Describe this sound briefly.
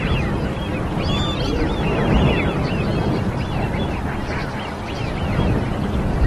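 Many birds calling at once: a dense, continuous run of short high calls over a steady low rumble.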